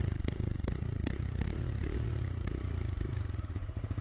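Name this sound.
motorcycle engine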